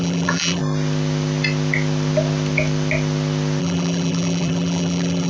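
Steady electrical mains hum in the recording, with a sharp click about half a second in and a few faint clicks over the next few seconds.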